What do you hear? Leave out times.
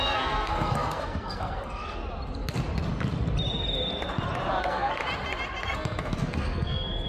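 Volleyball rally on a hardwood gym court: the ball struck by hands and forearms in sharp slaps, sneakers squeaking briefly on the floor, and players calling out to each other.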